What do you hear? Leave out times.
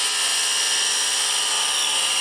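Two sharp clicks from a toggle clamp being set.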